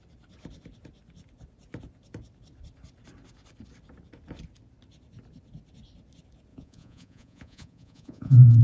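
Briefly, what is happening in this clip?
A metal scratcher tool scraping the latex coating off a lottery scratch-off ticket, faint and in short irregular strokes.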